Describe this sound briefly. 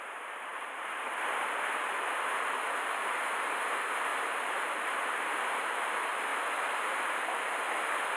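Mountain stream rushing over rocks and small cascades: a steady, even rush of water.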